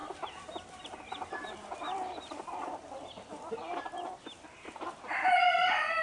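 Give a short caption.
Silkie hens clucking over their chicks, with chicks peeping throughout.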